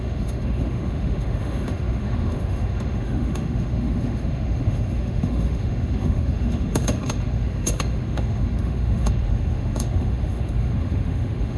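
A steady low rumble, with a few light clicks a little past the middle, as small engine parts are handled and the trimmer's intake manifold block is fitted onto its new gasket.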